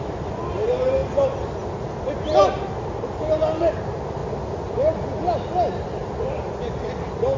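Distant shouts and calls from football players across the pitch: short rising-and-falling calls every second or so, over a steady low background rumble.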